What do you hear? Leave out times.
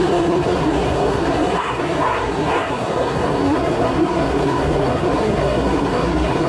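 Commercial gas burner running steadily at full flame under a large sealed aluminium biryani pot cooking on dum, a constant rushing noise.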